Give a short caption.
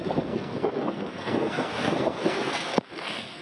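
Rushing water and a rider sliding fast down an open water-slide chute, with wind buffeting the microphone.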